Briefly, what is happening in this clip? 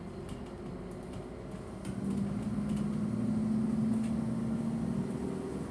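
Passenger train running, heard from inside the coach.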